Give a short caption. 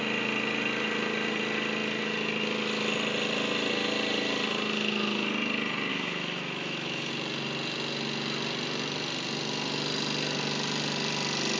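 Mamod toy steam engine running steadily under steam: the small oscillating brass cylinder chuffs rapidly as the flywheel spins, with a steady hiss of steam.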